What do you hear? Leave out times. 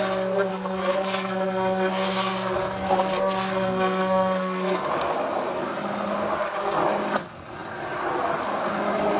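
Handheld immersion blender running in a pot of thick potato leek soup, blending in the cream.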